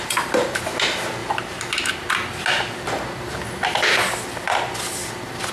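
Clicks and light knocks of a charger plug, USB power meter and cable being plugged in and handled, with a brief rustle about four seconds in.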